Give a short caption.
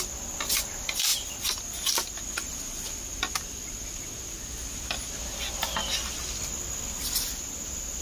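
Machete chopping at a green bamboo pole.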